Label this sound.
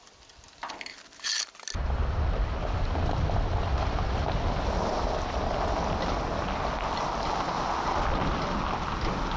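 wind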